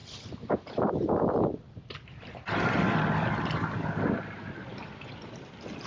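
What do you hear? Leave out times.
Wind buffeting the microphone and water splashing around a boat hull on open sea, in uneven gusts.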